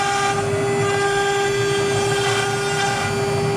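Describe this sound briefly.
Spindles of a double-head CNC router running with a steady whine while a bit engraves lettering into a wooden sheet.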